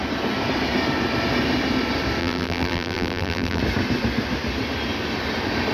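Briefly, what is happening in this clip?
Red LHB passenger coaches of an Indian express train running past at speed, their wheels and bogies on the rails making a loud, steady rushing rumble.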